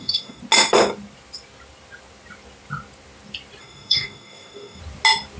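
A drinking glass set down on a wooden table with two sharp knocks close together, then faint small eating and handling clicks, and one more sharp clink of tableware near the end.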